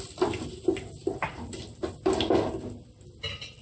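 Spices and cashews sizzling in hot oil and ghee in a steel pot, stirred with a wooden spatula that scrapes against the pot, making a string of short crackles and scrapes for about three seconds before it dies down.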